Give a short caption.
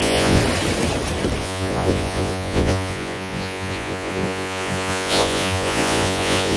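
River water rushing and splashing over shallow riffles against a kayak's hull, with wind buffeting the microphone.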